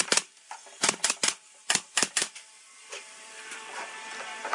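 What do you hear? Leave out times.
Workshop sounds.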